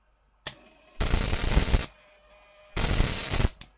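High-voltage sparks from a homemade ignition-coil taser driven by a buzzing self-oscillating relay: two loud bursts of rapid crackling arcs, each under a second long, with a sharp click before and after. The bursts cut off as the 12-volt power supply keeps tripping under the load.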